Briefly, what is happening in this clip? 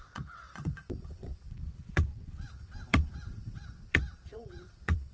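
Machete chopping and shaving a green forked stick against a wooden stump: a run of knocks.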